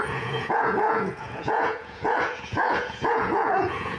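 Kangal shepherd dog barking repeatedly, about two barks a second.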